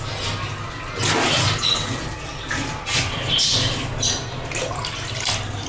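Pot of spiced water for chicken pilau heating on the stove, hissing and bubbling in irregular spurts, loudest about one and a half seconds in, over a steady low hum.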